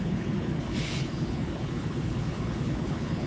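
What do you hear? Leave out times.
Steady low mechanical rumble of background machinery.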